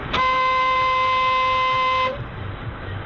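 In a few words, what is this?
car horn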